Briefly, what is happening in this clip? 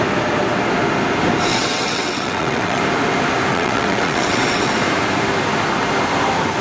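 SJ electric multiple unit running into an underground rock-tunnel station and drawing in along the platform with a steady loud rumble.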